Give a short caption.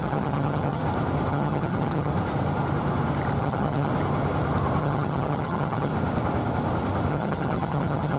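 Steady low rumble of distant vehicle traffic, an even hum that does not rise or fall.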